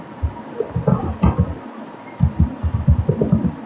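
Computer keyboard being typed on: an irregular series of soft, low key thumps in short runs.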